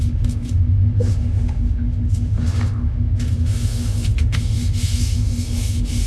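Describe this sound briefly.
Hands rubbing and pressing a freshly glued paper journal card flat onto its backing.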